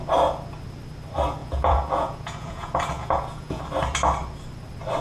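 Metal light-fixture pan and its socket wiring clinking and rattling as the wires are fed through it: a run of irregular light knocks and scrapes, the sharpest near the middle.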